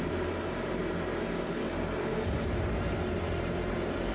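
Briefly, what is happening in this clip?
Airbrush spraying clear gloss lacquer: a steady hiss of air and paint, broken by many short dips in the highest hiss, over a steady low hum.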